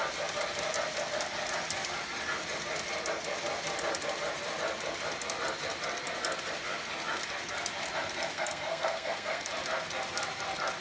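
Long model passenger train rolling past on its track, a steady rumble of metal wheels on rail with scattered sharp clicks.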